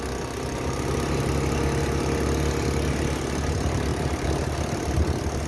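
Quad bike engine running steadily as it is ridden over sand, with a steady hiss over it.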